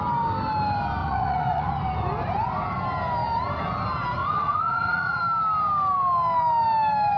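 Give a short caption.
Several emergency-vehicle sirens wailing at once, their rising and falling tones overlapping, from a convoy of small fire-fighting vehicles driving past.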